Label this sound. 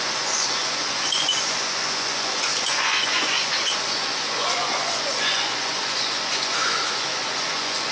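spoon and glass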